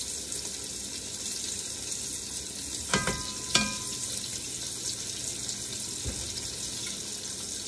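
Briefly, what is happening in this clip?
Leeks and garlic sizzling steadily as they fry in an enameled cast-iron Dutch oven, with a few sharp knocks of utensils against the pot.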